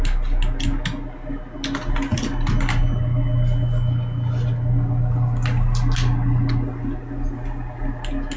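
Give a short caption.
Computer keyboard keys and mouse buttons clicking irregularly, in scattered single clicks and short runs, over a steady low hum.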